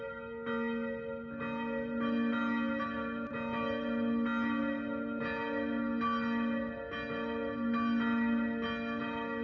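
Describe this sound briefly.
Two swinging church bells of a small chapel ringing together.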